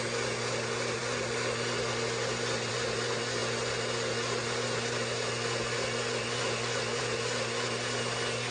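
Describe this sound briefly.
Single-serve bullet-style blender running steadily, its motor whirring as it blends a milk smoothie.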